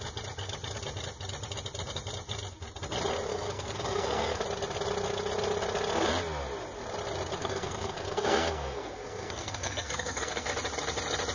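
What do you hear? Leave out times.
Mercury Bridgeport V6 two-stroke outboard running with its cowling off, idling steadily.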